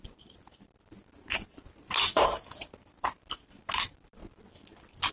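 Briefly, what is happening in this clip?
Close-miked chewing and lip-smacking of a mouthful of chicken curry and rice: scattered short, wet mouth clicks.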